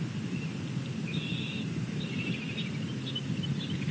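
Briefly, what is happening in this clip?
Wild birds chirping and calling in short high notes, several times, over a steady low background rumble.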